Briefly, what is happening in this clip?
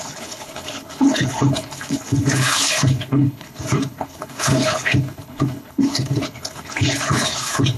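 Plastic spoon stirring thick semolina-and-fig halwa in a nonstick saucepan.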